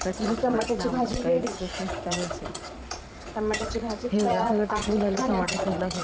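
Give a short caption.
Metal spatula stirring a tomato curry in a steel kadhai, scraping and clinking against the pan with many sharp clicks, while the curry sizzles in the oil.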